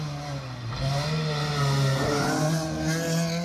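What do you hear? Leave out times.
Historic rally cars passing one after another, their engines revving hard with the pitch rising and falling through gear changes.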